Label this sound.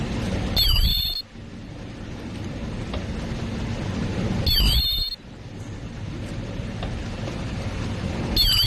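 filling machine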